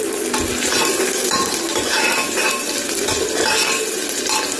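Sliced onions sizzling in hot oil in an aluminium pressure cooker, with a spatula scraping and knocking against the pot at irregular moments as they are stirred.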